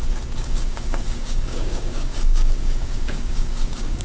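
Watercolour brush bristles stroking wet paint across watercolour paper: soft, scratchy brushing with a few faint ticks, over a steady low hum.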